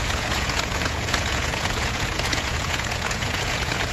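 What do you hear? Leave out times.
Steady rain falling outdoors in a continuous even hiss, with now and then a single louder drop ticking.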